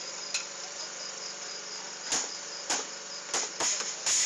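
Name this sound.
makeshift drum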